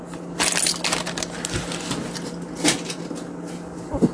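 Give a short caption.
A small packet of minifigure parts is handled and opened.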